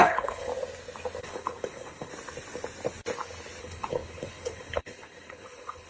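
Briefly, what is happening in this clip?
Wet squishing and dripping of liquid in a pan as a piece of meat is dipped in it.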